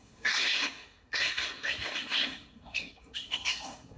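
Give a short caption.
Small dogs barking and yapping in short cries.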